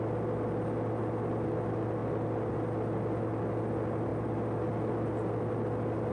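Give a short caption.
Pilatus PC-12's single Pratt & Whitney PT6A turboprop and propeller, heard inside the cabin: a loud, steady drone with a few held tones over rushing noise.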